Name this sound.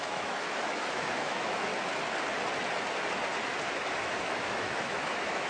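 audience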